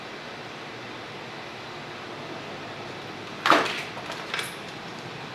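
Objects handled on a repair workbench: one sharp knock about three and a half seconds in and a lighter click just under a second later, over a steady low hiss.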